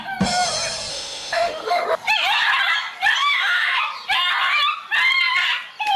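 A dog yelping and barking in alarm, a rapid run of high cries that bend up and down, with one longer, harsher cry about half a second in.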